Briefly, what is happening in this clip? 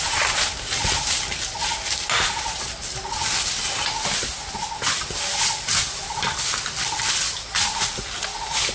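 An animal calling.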